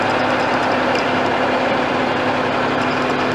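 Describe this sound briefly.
Paccar PX-6 inline-six diesel of a Peterbilt truck idling steadily, heard from inside the cab.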